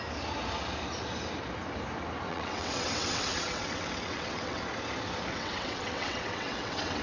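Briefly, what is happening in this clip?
Steady background noise, a low hum under an even hiss that swells slightly a couple of times, with no distinct events.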